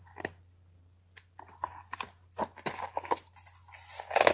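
Picture book pages rustling and the book being handled as it is held up and turned around, in short faint bursts of paper crinkling and small knocks.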